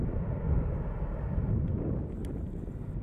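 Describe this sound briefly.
The twin CFM56-7B turbofan engines of a Boeing 737-800 at climb power as the jet departs, heard from the ground as a steady low rumble mixed with wind buffeting the microphone.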